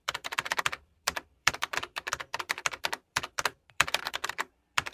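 Computer keyboard typing: rapid key clicks in short bursts with brief pauses between.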